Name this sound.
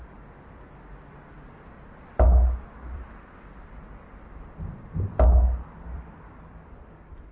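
knock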